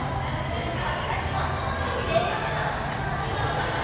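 Background chatter of other people talking in a busy room, with scattered light clicks close to the microphone and one sharper knock a little past the middle.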